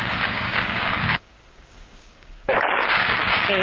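Police radio scanner recording: the hiss of an open two-way radio transmission cuts off about one and a half seconds in. After a short quiet gap a new transmission keys up with hiss, and a voice says "okay" near the end.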